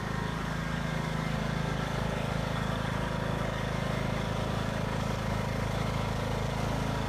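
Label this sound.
lawn mower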